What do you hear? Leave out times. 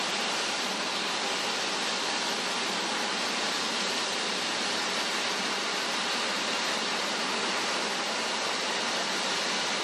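Steady rushing jet noise of a Japan Airlines Airbus A350's twin Rolls-Royce Trent XWB engines at taxi power.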